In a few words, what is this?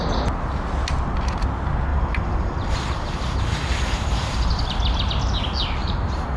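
air rifle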